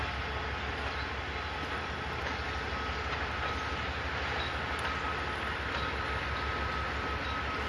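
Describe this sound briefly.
Amtrak passenger train with a P42DC diesel locomotive rolling slowly over a curved steel trestle.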